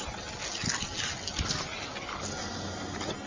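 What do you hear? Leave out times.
Water running and splashing, with scattered sharp clicks and clinks throughout.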